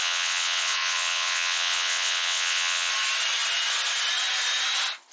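Hand drill running steadily, spinning a ball hone wrapped in a soapy rag that scrubs up and down inside a freshly honed cylinder bore of a small-block Chevy 400 engine block to clean out the honing grit. The drill stops about five seconds in, then gives one short burst near the end.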